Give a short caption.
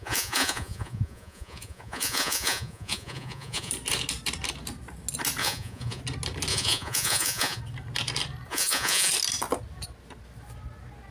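Hard plastic pieces of a Greedy Granny game clicking and clattering as they are handled, snapped on and dropped into the toy's plastic tray.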